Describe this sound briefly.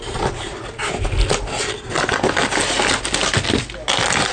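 Plastic packaging crinkling in irregular bursts, with light clicks of a cardboard box, as a diamond painting kit is unpacked: the canvas in its clear plastic sleeve and the bagged drills are handled and pulled out of the box.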